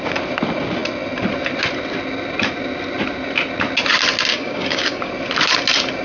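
Foley sound of a submachine gun being handled: sharp metallic clicks and rattles, scattered at first, then coming in quick clusters from about three and a half seconds in.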